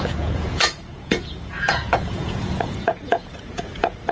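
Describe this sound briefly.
Cleaver chopping garlic on a wooden chopping block.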